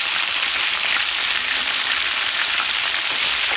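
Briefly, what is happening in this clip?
Breaded chicken pieces frying in a skillet of hot oil: a steady sizzle with fine crackling.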